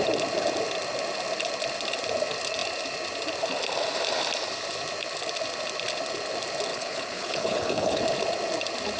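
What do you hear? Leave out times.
Underwater sound of a scuba diver breathing through a regulator.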